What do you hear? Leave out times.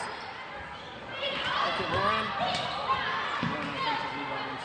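Basketball being dribbled on a hardwood gym floor during live play, with repeated bounces, mixed with voices of players and spectators calling out in a large gymnasium.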